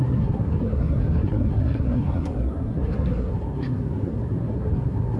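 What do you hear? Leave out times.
Car driving slowly on a village road.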